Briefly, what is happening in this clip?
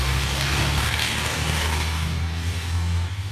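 Racing truck's diesel engine running at speed as the truck passes.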